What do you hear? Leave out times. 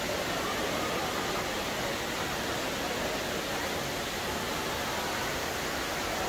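Steady rushing of a tall indoor waterfall pouring into a pool, with a faint murmur of crowd voices.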